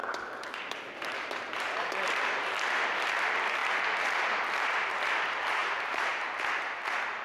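Spectators applauding a point in a table tennis match: many hands clapping together, building about half a second in and tapering off near the end, with single sharp claps standing out.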